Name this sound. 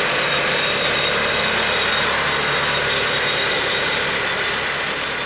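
track maintenance machine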